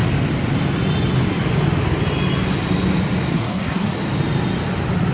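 Steady city street traffic, mostly motorbikes, heard as a continuous low rumble.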